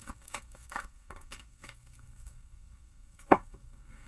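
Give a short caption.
A deck of tarot cards being shuffled by hand: a quick run of soft card clicks and flicks that thins out.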